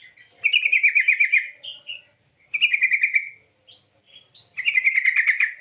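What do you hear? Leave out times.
Yellow-vented bulbul singing.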